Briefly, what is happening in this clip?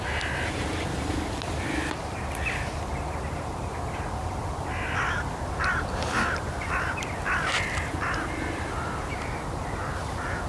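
A flock of crows cawing.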